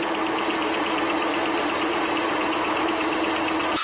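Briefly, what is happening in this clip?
Milling machine cutting the teeth of a 20-tooth gear pinion at 1 mm depth of cut, a steady mechanical whine and cutting noise.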